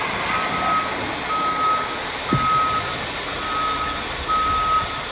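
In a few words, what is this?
dump truck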